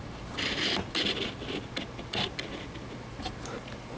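A screwdriver prying at the seam of a small plastic camcorder case: scraping and a series of sharp plastic clicks as the snap-fit shell is worked apart, the busiest stretch about a second in.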